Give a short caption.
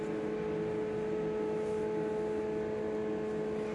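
Steady machine hum holding a few fixed pitches without change, the constant running of equipment in a calf stable.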